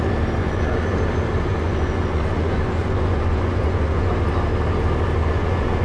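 Heavy-duty rotator tow truck's diesel engine running steadily with a constant low hum, while it powers the truck's recovery boom and winch.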